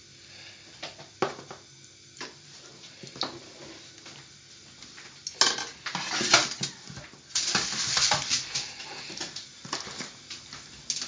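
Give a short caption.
A spoon clinking and scraping in a plastic bowl of marinated chicken pieces as they are lifted out and laid on a foil-lined baking tray, in scattered knocks and clicks.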